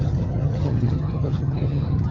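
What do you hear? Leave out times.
Open-air flea market ambience: faint talk and chatter of shoppers around the stalls over a low, steady rumble.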